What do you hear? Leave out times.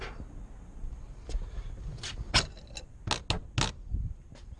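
About a dozen sharp knocks and clicks at uneven intervals: hand tools and hardware being handled around the clamp band of a DE pool filter tank.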